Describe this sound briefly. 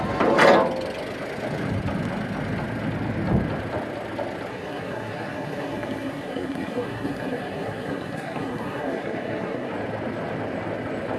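An engine running steadily at idle.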